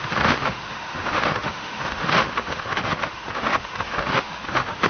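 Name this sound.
wind noise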